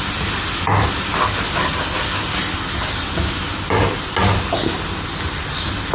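Eggs and onion-tomato masala sizzling in a non-stick frying pan while a wooden spatula stirs them. The spatula knocks and scrapes against the pan several times, sharpest about half a second in and twice around three and a half seconds in.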